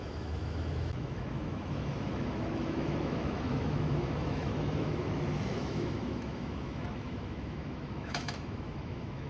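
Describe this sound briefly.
Fresh orange juice vending machine running its squeezing mechanism: a steady mechanical noise with a low hum, over steady background noise.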